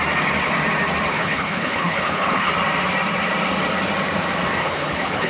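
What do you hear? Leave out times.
G-scale model freight train rolling past on its track, a steady rumble and rattle of wheels on rail with a thin steady whine.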